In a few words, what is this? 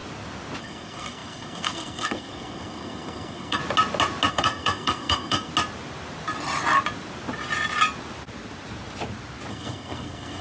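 metal tapping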